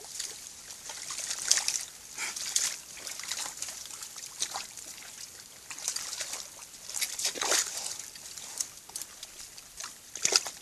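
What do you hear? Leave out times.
A group of wild boar with their striped piglets moving about and splashing in a muddy wallow.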